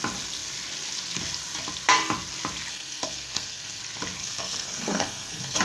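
Sliced onions frying in hot oil in a stainless steel stockpot, with a steady sizzle, while a utensil stirs them and scrapes and knocks against the pot. The loudest knocks come about two seconds in and again near the end.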